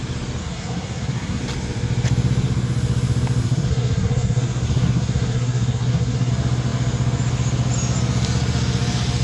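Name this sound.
vehicle engine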